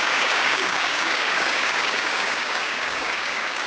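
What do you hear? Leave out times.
Audience applauding.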